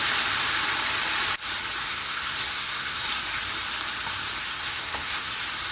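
Konnyaku sizzling in a hot non-stick frying pan with the burner just turned off, a steady hiss from the pan's leftover heat. The hiss drops out for a moment about one and a half seconds in and then goes on a little quieter. A few light taps of wooden chopsticks come in the last couple of seconds.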